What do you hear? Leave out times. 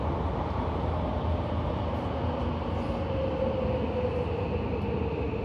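Subway train running, heard from inside the car: a steady rumble of wheels and running gear.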